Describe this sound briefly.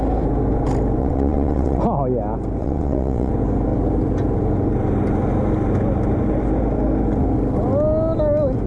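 A small engine on a bowfishing boat running steadily at constant speed, giving a loud, even hum.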